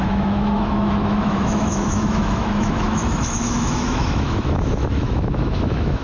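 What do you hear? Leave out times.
Electric go-kart running flat out: a steady motor whine over the rumble of the kart on the track.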